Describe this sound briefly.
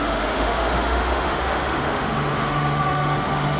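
Train engine running at a station platform with a steady hum.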